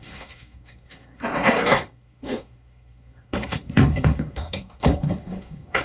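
A series of short rustles and knocks, several close together in the second half, over a faint steady low hum.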